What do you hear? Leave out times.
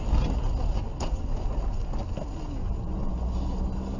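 Cabin drone of a vehicle driving on a wet road: steady engine and tyre rumble.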